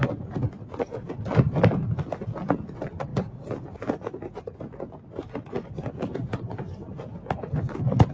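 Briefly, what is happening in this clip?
Cloth flags flapping and snapping in the wind: a dense, irregular run of sharp cracks and flutters.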